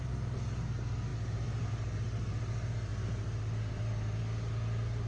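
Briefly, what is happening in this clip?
Side-by-side utility vehicle's engine running at a steady pace while driving, a constant low drone that holds its pitch.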